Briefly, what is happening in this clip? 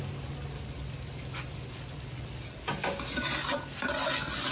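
A metal ladle stirring hot spice masala in a large metal pot, the masala sizzling under a steady low hum.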